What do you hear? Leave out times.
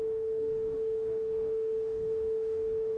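Steady 400 Hz sine test tone playing through the Akai AA-5800 amplifier.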